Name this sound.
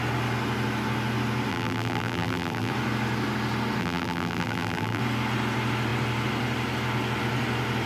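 blender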